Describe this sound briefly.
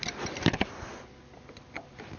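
Channel-lock pliers clicking and scraping on the steel shaft nut and lock tab of a Porsche 902 transmission input shaft as the tab is bent over.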